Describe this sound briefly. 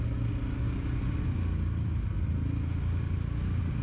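ATV engine running steadily under way on a mountain trail.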